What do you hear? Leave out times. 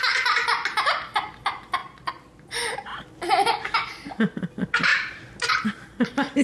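A young child laughing hard in several fits.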